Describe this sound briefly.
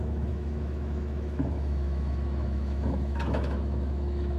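Isuzu rear-loader garbage truck idling low with scattered clunks of wheelie bins.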